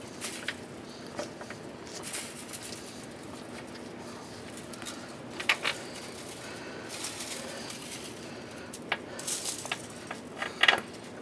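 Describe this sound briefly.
Scattered light metallic clicks and clinks from steel bolts being threaded by hand into a street sweeper's curb broom mounting plate, with handling noise from a new broom segment. They come irregularly, a few at a time, with quieter stretches between.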